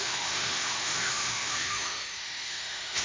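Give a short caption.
Electric orbital sander running steadily against the face of an oak bourbon barrel head, a loud sanding hiss with a high whine.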